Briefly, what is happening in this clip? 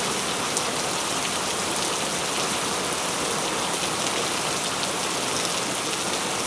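Pan of water boiling on the stove with cauliflower florets in it: a steady bubbling hiss.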